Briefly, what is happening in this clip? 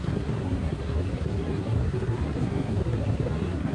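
Steady low rumbling background noise, like a motor or fan running, with a few very faint high ticks.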